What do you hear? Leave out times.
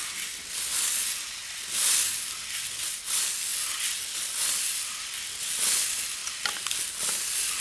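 Wooden kinetic sculpture running: a dense, continuous clatter and clicking of wooden levers, dowels and pulleys knocking as the mechanism cycles.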